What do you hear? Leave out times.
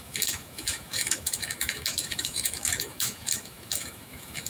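Budgies cracking and husking millet seeds off a hand-held millet spray: a fast, irregular patter of faint small clicks and cracks.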